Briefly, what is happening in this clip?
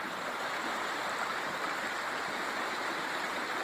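Shallow river running over stones and gravel riffles: a steady rush of water with a few brief gurgles.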